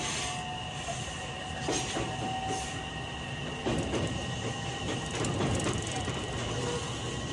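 Running sound heard inside the motor car of a JR West 227 series electric train with Toshiba IGBT inverter drive: a steady rumble of wheels on rail with a faint steady tone over it. A few sharp knocks of the wheels over rail joints come about one and a half and three and a half seconds in, with more near the end.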